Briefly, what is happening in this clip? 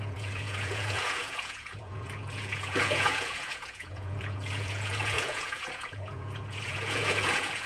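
Samsung washing machine on its wash stage.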